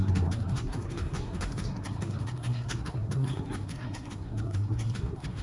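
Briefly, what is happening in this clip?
Chef's knife shaving a cucumber into a thin continuous sheet (katsuramuki), giving many small, crisp crackling clicks as the blade moves through the flesh. A steady low hum runs underneath.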